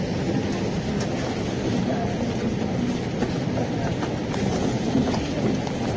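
Steady background rumble and hiss with a few scattered faint clicks, and no speech.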